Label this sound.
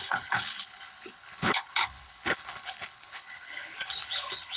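spatula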